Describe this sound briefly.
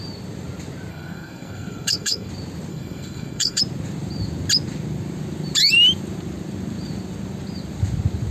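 Red siskin (Spinus cucullatus) singing. Fast chirping trills open and close the passage.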